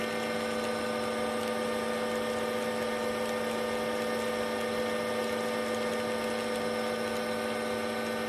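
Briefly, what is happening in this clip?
Metal lathe running while a carbide insert turns a steel shaft, a steady machine hum made of several constant tones.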